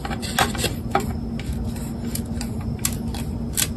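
A metal hand tool working a small piece of wood by hand: a run of short, irregular scrapes and clicks, the sharpest about half a second in.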